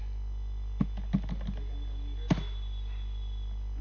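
Computer keyboard keys clicking as a short command is typed: a quick run of key presses, then one sharp key press about halfway through. Under it runs a steady electrical hum with a faint high whine.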